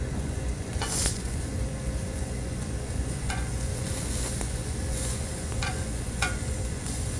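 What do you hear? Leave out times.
Chicken tenders sizzling as they sear in a hot pan. A few short clicks and scrapes come through the sizzle as the pieces are moved around the pan.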